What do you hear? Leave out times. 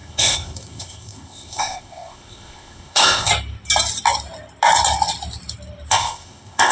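Metal spoon stirring and scraping around a stainless steel bowl in irregular strokes, mixing paneer cubes into a thick spice marinade.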